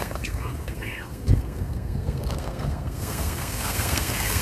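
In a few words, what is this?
plastic bags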